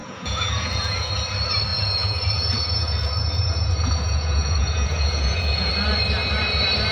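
Passenger train's coach wheels squealing on the rails, several steady high-pitched tones over a low running rumble, as the train rolls slowly into a station. The squeal starts about half a second in.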